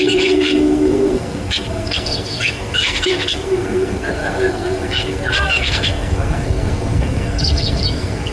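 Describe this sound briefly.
Wild birds calling at a waterhole.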